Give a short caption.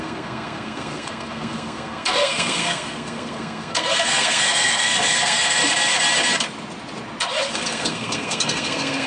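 Boat engine running steadily aboard a fishing skiff, its pitch shifting now and then.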